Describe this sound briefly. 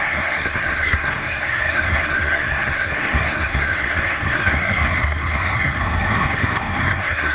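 Radio-controlled offshore race boat at speed, heard from onboard: its CMB91RS nitro methanol engine runs at high revs with a high whine whose pitch keeps wavering up and down, over a rushing of water and wind.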